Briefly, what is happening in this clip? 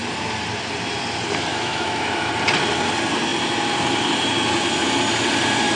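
Caterpillar motor grader's diesel engine running steadily while it grades, growing gradually louder.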